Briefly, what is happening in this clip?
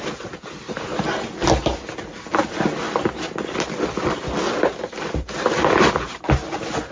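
Rustling and crinkling of a stiff canvas handbag being turned and worked by hand, with scattered light clicks and taps as it is handled.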